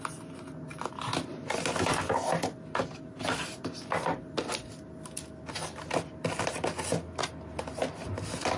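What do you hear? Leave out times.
Hands with long fingernails handling smartphone packaging.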